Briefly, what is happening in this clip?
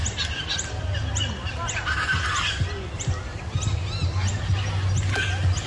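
Birds chirping and calling in many short, quick notes, over a low rumble.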